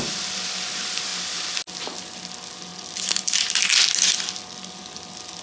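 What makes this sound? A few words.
frying pan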